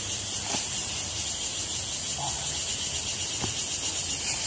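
Steady high-pitched insect chorus, with a couple of faint ticks.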